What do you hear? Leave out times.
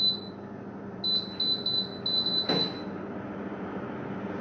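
A Sharp AH-AP9HHY split air conditioner's indoor unit gives about a dozen short, high beeps in two runs, the acknowledgement beeps it gives as it takes remote-control commands.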